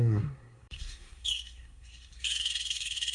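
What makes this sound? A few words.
kingfisher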